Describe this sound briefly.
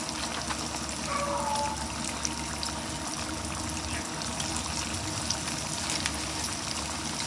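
Floured white perch frying in hot oil in an electric skillet: a steady sizzle with fine crackling as more pieces are lowered in.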